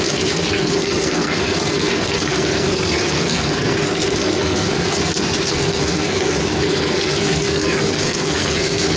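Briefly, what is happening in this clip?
Sweet potato wedges frying in oil in a nonstick pan on low heat: a steady sizzle with many fine crackles.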